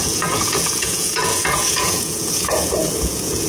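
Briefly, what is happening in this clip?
Sliced onions sizzling in a little hot oil in a nonstick pot, a steady high hiss.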